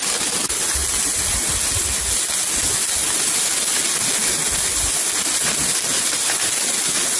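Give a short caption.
Whole grasshoppers sizzling as they roast on a ceramic tile over an open wood fire: a steady hiss full of fine crackles and pops.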